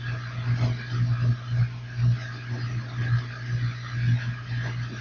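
Brush pen inking on sketchbook paper, with light scratching and dabbing strokes. Beneath it runs a steady low hum that rises and falls in level.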